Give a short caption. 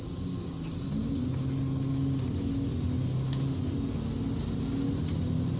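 Bus engine heard from inside the moving bus.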